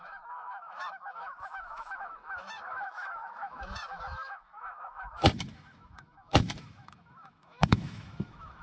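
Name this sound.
geese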